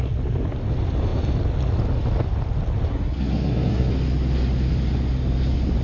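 Wind buffeting the microphone over the low, steady drone of a fishing boat's engine, with the sea washing around the hull.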